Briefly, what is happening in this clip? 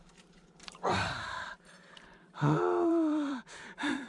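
A man's breathy vocal sounds.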